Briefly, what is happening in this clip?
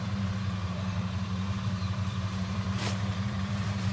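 A steady low mechanical drone runs throughout, with scattered sharp snaps and rustles of twigs and leaves as someone walks through forest undergrowth.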